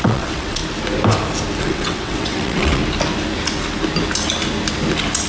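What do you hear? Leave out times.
Close-up eating with wooden chopsticks from a rice bowl.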